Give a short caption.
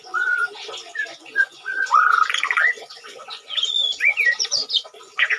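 White-rumped shama singing: a long run of varied phrases of quick whistled notes that glide up and down, with short gaps between phrases. The bird is in molt yet still singing freely.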